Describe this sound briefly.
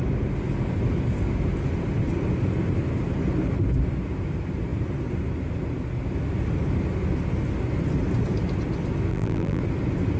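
Steady engine and road noise inside a moving car's cabin.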